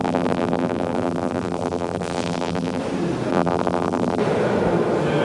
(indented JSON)
{
  "title": "Delft, The Netherlands - \"lelijke lampen joh, afschuwelijk\"",
  "date": "2012-10-05 17:10:00",
  "latitude": "52.01",
  "longitude": "4.36",
  "altitude": "5",
  "timezone": "Europe/Amsterdam"
}